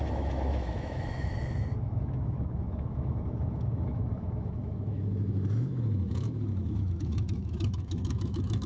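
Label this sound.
car engine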